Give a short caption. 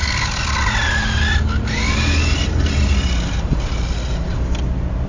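Brushless electric motor of a Himoto Tanto 1/10 RC buggy whining, its pitch rising and falling again and again as the car speeds up and slows.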